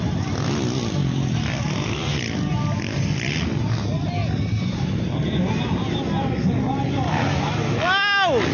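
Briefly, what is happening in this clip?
Several motocross dirt bikes' engines running and revving together on the track.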